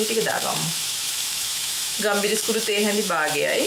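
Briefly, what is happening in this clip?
Sliced onions and green chillies sizzling steadily in hot oil in a frying pan.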